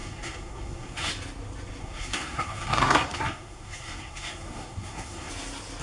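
A thin paperback picture book being opened and its pages leafed through: soft paper rustles and light knocks. About three seconds in comes a louder, short sound with a pitched tone.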